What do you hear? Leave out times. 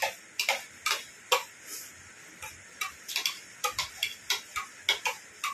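Metal spoons clicking and scraping against plates while eating dahi vada.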